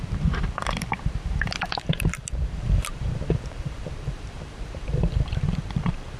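Shallow sea water sloshing and splashing against an action camera's waterproof housing as it dips under the surface and back up: a muffled low rumble, with a cluster of sharp splashes and clicks about one and a half seconds in and a softer splash near the end.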